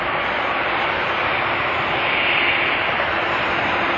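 Boeing 787-8 Dreamliner's jet engines running at low power as the airliner taxis onto the runway: a steady rush with faint steady tones, growing slightly louder.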